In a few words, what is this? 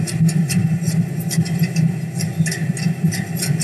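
soundscape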